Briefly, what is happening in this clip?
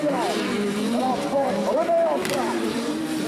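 Engines of several 1600cc sprint-class autocross cars racing on a dirt track, their pitch rising and falling continually as they rev up and back off.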